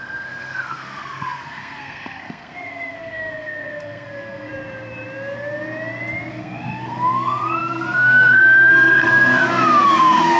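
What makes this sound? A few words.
siren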